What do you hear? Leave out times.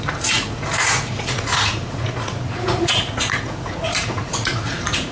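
A person chewing strawberries with the mouth closed: a string of irregular short mouth clicks and smacks.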